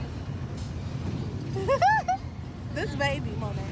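Wind rushing over a phone microphone on a moving fairground ride, a steady low rumble. About two seconds in, a rider's voice cries out in a short high rising-and-falling call, the loudest sound, and another brief cry follows about a second later.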